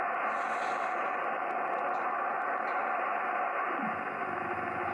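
Shortwave band noise hissing steadily from an ICOM IC-718 HF receiver tuned in upper sideband near 7.65 MHz while its dial is turned. About three and a half seconds in, a tone glides down in pitch as a radioteletype (RTTY) signal comes into tune.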